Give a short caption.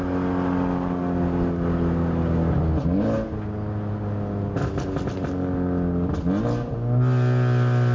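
Big-turbo Ford Focus ST's 2.0 EcoBoost four-cylinder accelerating through the gears, heard from inside the cabin.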